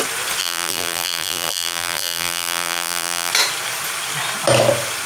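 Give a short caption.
Steel slotted spoon clinking and scraping against a metal kadai while spreading paste over vegetables. A few sharp knocks stand out.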